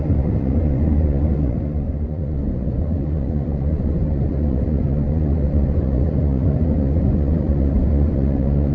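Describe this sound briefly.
Airliner cabin noise during descent for landing: a loud, steady low rumble of jet engines and rushing air, with a faint steady hum running through it. The level eases slightly a few times.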